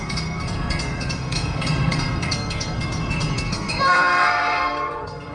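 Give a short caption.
An approaching EMD F40PH diesel locomotive sounds its horn for a grade crossing.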